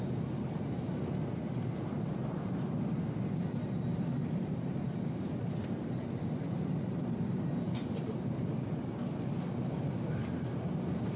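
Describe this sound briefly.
An N700-series Shinkansen train running steadily, heard inside the passenger cabin as a constant low rumble.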